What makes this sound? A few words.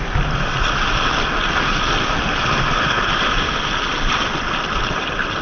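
surf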